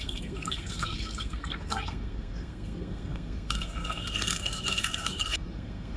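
Ingredients poured into a glass mixing bowl for a couple of seconds. Then, about three and a half seconds in, a wooden spoon stirs the milk-and-yeast mixture for about two seconds, scraping and clinking against the glass with a faint ringing.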